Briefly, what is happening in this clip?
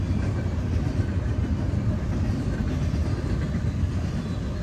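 Intermodal freight train cars rolling past: a steady, loud rumble of steel wheels on rail with light, wavering wheel squeal.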